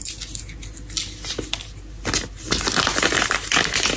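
Clear plastic bag being handled and opened, crinkling: faint at first, then a dense run of crackles from about two seconds in that gets louder.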